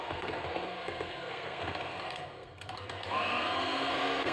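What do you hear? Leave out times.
Sayota electric hand mixer beating melted chocolate into whipped cream: a steady motor whir with a whine.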